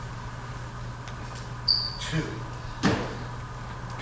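Steady low hum of a large room, with a short high squeak about two seconds in and a sharp knock just after three seconds.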